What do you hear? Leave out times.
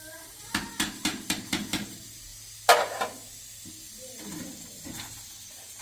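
Metal ladle working in a cooking pot.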